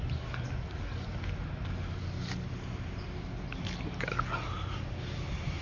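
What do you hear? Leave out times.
Bird calls.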